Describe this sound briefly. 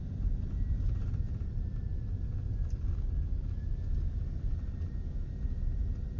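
Motorhome driving on the road, heard from inside the cab: steady engine and tyre rumble, with a faint thin high whine that drifts slightly up and down in pitch.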